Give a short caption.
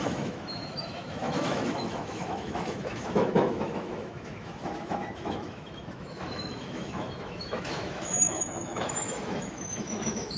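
Enclosed car-carrier freight wagons rolling past close by, their wheels rumbling and clattering over the rail in repeated surges.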